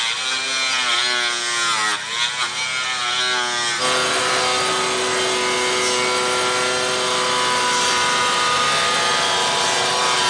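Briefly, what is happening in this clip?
Power tool motor running.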